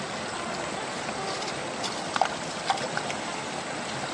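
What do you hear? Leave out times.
Shallow river water rushing steadily over stones.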